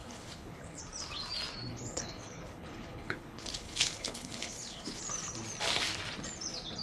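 Flaky, sugar-crusted puff pastry crackling as a piece is broken off and bitten, with the loudest crunch about five and a half seconds in.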